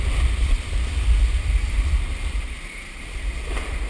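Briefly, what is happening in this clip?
Wind rumbling on an action camera's microphone in gusts while a snowboard slides and scrapes over artificial snow.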